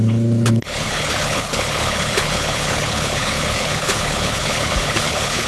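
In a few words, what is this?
car engine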